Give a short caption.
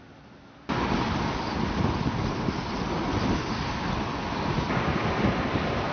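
Wind rushing over a camera mounted on the outside of a moving Toyota Tacoma pickup, with tyre and road rumble.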